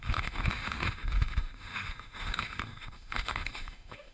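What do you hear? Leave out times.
Irregular knocks, clicks and scraping, with rustling in between, as a puppy tugs and chews at a rubber ring toy pressed against a GoPro camera.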